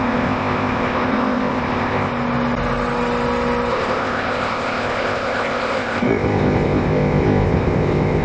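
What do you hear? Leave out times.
Large John Deere row-crop tractor's diesel engine running steadily while it backs up to, hitches and pulls a tillage implement. The engine sound changes abruptly several times.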